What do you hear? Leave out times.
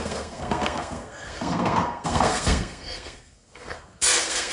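Unpacking noise: rustling and scraping of cardboard, foam and plastic wrapping, with a few dull knocks and thumps.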